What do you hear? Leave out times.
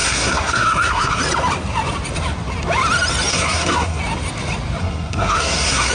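Axial Bomber RC rock crawler's electric motor and gearbox whining in several bursts, the pitch rising and falling as the throttle is worked while the truck crawls up rock under load.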